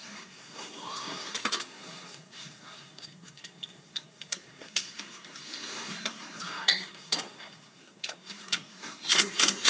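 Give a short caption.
Metal-on-metal clinks and ratchet clicks as a socket and ratchet work the driveshaft U-joint bolts at the Jeep's transfer case output yoke.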